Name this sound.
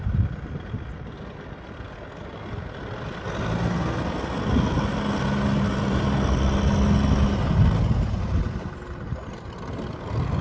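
tractor engine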